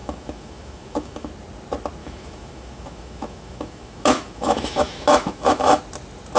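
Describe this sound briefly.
Hobby knife cutting a slot through paper-faced foam board.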